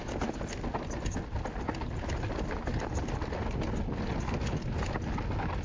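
Mountain bike rolling down a rocky trail: a dense, irregular clatter of tyres and frame over stones, over a steady low rumble.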